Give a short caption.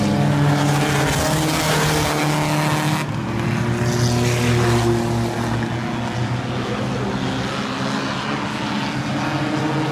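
A field of oval-track stock cars racing.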